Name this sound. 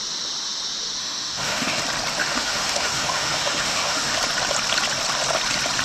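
stream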